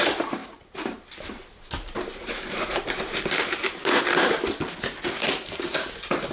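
Cardboard shipping box being handled and pulled open by hand, with continuous rustling, scraping and crackling of the cardboard and tape. A louder rustle comes right at the start.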